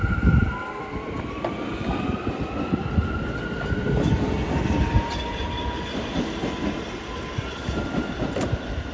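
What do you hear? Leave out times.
R211A subway train starting to move out of the station.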